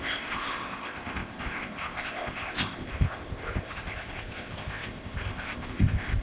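Rustling and swishing of water hyacinth and weeds as a person wades and steps through a weedy pond edge, with a sharp click about two and a half seconds in and a low knock just after.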